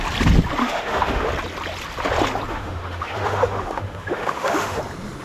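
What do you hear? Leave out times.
Shallow marsh water sloshing and splashing, with irregular rustling and crackling of thick vegetation, as people wade and push through a flooded thicket.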